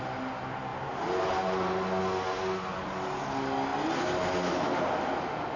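Electric motor and propeller of a small foam RC aerobatic airplane buzzing in flight, its pitch shifting with the throttle and rising sharply a little past three and a half seconds in.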